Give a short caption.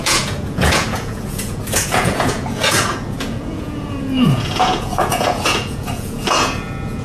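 Irregular metal clicks, clinks and rattles of screws, screwdriver and fan hardware as a ceiling fan's blades and motor housing are taken down.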